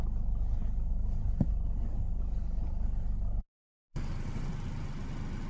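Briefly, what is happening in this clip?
Wind noise on a phone's microphone during a snowstorm: a steady rushing hiss with a heavy low rumble.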